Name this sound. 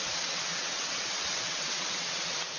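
waterfall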